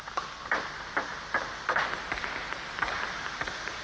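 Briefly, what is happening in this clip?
Table tennis balls clicking off paddles and bouncing on the tables during backspin serve practice.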